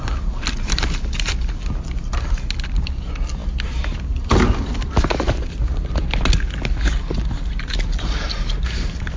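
Handling noise from a phone being carried and moved about: rubbing and scattered clicks over a low rumble, with a few louder knocks about four and a half and six and a half seconds in.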